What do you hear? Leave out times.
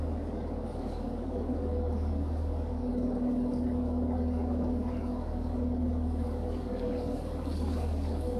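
Narrowboat diesel engine running steadily inside a brick canal tunnel.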